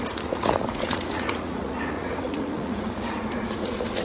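A Magic Sarap seasoning sachet crinkling as it is torn open and handled, with a few sharp rustles in the first half, over a faint steady hum.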